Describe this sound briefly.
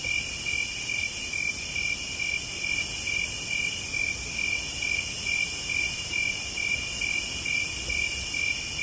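Crickets chirring.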